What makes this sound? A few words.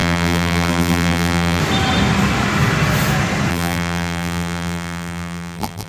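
traffic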